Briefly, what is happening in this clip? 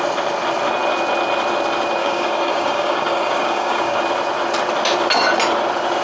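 Bridgeport vertical milling machine spindle running steadily with a faint high whine.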